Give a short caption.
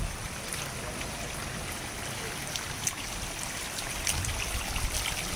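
Shallow stream of water trickling and running over rocks, a steady rushing hiss, with scattered sharp clicks and knocks through it that are typical of footsteps in flip-flops on wet stones.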